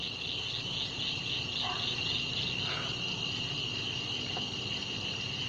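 Crickets chirping in a steady, pulsing chorus over a faint low background hiss.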